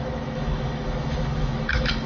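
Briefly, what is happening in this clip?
Scattered clicks of a computer keyboard and mouse, often in quick pairs.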